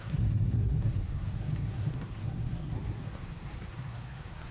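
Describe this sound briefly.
Thunderstorm: steady rain hissing throughout, with two deep rolls of thunder.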